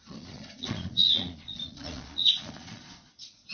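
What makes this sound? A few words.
canary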